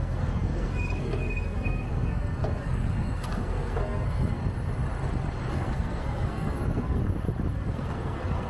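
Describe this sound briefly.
Road traffic on a busy city street: a steady low rumble of passing cars and other vehicles.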